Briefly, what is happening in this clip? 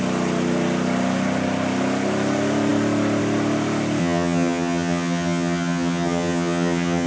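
Chevy mud truck's engine at full throttle, revs held high as it churns through deep mud.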